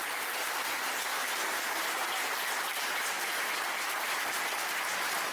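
Audience applauding steadily, a dense run of hand claps, at the close of a recited poem.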